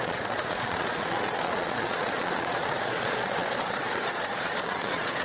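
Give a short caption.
O gauge model train running past on three-rail track: steady rumble of the wheels and motor.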